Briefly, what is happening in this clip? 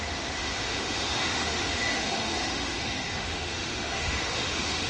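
Jet engines of an Airbus A320 airliner running with a steady whine as the aircraft is pushed back by a tug.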